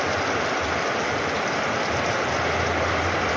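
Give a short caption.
Heavy rain pouring steadily, drumming on a corrugated metal roof and splashing into puddled ground.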